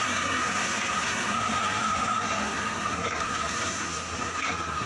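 Volvo wheeled excavator's diesel engine running steadily while it digs, with a steady high whine over it and two short knocks in the second half.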